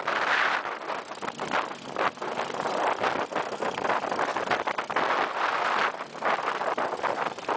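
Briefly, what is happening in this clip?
Off-road vehicle driving over a bumpy dirt track: steady road and vehicle noise with frequent knocks and rattles from the jolts, and wind buffeting the microphone.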